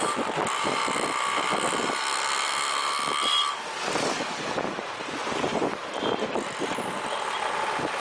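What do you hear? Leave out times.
City street traffic heard from a moving bicycle: the engines of auto-rickshaws, motorbikes and cars passing, with frequent knocks and rattles throughout.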